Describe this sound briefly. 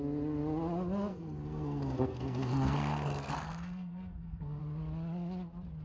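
Desert race vehicles' engines revving hard as they pass over a jump, the engine pitch rising and falling with the throttle.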